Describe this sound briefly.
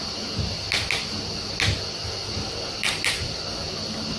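Buttons on a projector's remote control being pressed by fingers: eight sharp clicks, mostly in quick pairs.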